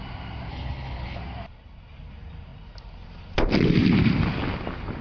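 Big drum-shaped 'dholak' Diwali firecracker bomb going off with a single loud bang about three and a half seconds in, its boom and echo dying away over the next second and a half.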